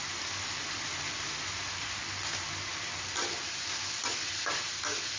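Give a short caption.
Chopped meat frying in a steel wok with a steady sizzle, while a metal spatula scrapes and clinks against the pan in quick strokes.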